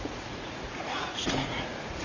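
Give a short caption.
Mostly quiet.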